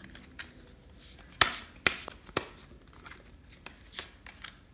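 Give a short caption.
Oracle cards being handled and dealt out by hand: scattered sharp snaps and taps as cards are flicked off the deck and laid down.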